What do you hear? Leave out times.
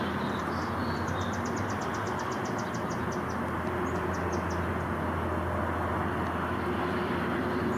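Steady low background rumble with a hum.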